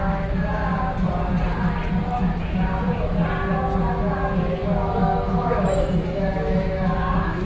中山區集英里, Taipei City - Sitting intersection
Sitting intersection, Temple chanting voices, Traffic Sound
Sony PCM D50+ Soundman OKM II